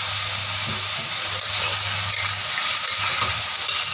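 Freshly blanched vegetables sizzling in hot oil in a stainless steel wok, stirred and scraped with a metal spatula. The sizzle is a steady hiss, with a few small knocks of the spatula near the end.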